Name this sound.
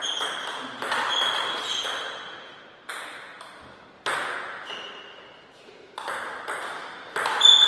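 table tennis ball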